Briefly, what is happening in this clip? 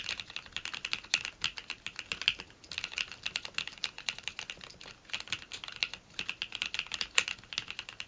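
Fast, continuous typing on the GRIN Type-R, a 65% custom mechanical keyboard with MX-style switches: a dense stream of key clacks, with a few short pauses between bursts.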